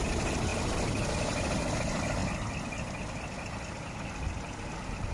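Scania P380 truck's six-cylinder diesel engine idling steadily, loudest at first and a little quieter from about one and a half to two and a half seconds in.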